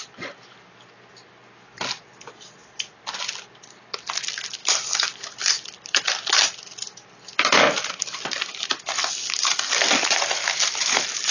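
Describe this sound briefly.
Clear plastic wrapping being crinkled and crumpled by hand.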